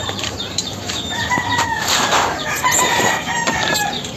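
A rooster crowing: one drawn-out crow starting about a second in and lasting close to three seconds, with a few faint clicks of handled metal parts.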